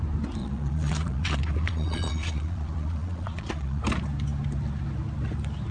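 Steady low vehicle engine hum, with a few sharp knocks and a brief high squeak about two seconds in as the pipe threaded into a composite-body water meter is worked by hand in a pipe vise.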